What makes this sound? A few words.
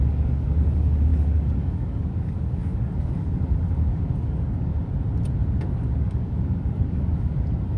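car interior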